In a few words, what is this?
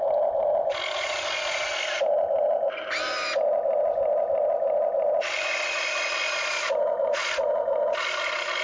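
RC excavator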